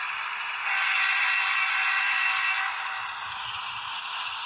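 Broadway Limited N scale AC6000CW model locomotive's Paragon 3 sound system playing diesel engine running sound through its tiny onboard speaker, thin and without bass. It gets louder about a second in and eases off around three seconds.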